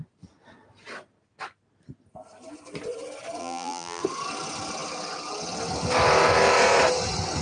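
A few faint clicks as a loose, unstitched buffing mop is fitted on a wood lathe, then the lathe motor starts with a rising whine and runs steadily, the spinning mop adding an airy rush that grows louder for about a second near the end.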